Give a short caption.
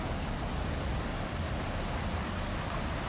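Steady rushing of a mountain stream tumbling over small waterfalls.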